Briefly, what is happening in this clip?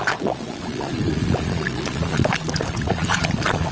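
Water sloshing and splashing in a plastic tub as a muddy toy is scrubbed by hand with a brush, with scattered sharp clicks of plastic knocking.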